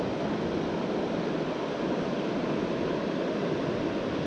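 Steady rush of a fast river running over rocks and rapids, an even noise that does not change.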